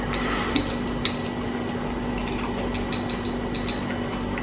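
Wooden chopsticks lightly clicking and tapping against ceramic bowls and plates while eating, a scatter of small clicks over a steady low hum.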